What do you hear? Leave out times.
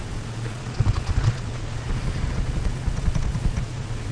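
Computer keyboard keys tapped in a quick run of keystrokes.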